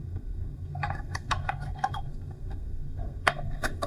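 Scattered faint plastic clicks and taps as a plastic reagent bottle is fitted and twisted into its cap on the analyzer, over a low steady hum.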